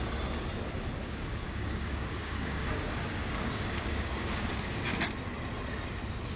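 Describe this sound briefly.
Hitachi diesel-electric locomotive passing, its engine humming low.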